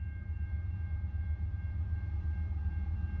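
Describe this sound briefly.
A diesel freight train approaching with its air horn sounding a steady chord.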